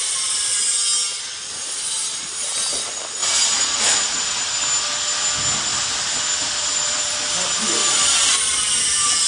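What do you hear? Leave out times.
Clear plastic wrapping film rustling and crinkling as hands press and slide it along a flow wrap machine's steel bed.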